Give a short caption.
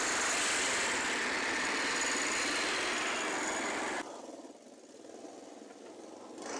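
Small carburetted engine of a homemade Mini Beep amphibious Jeep running as it drives off-road through bush.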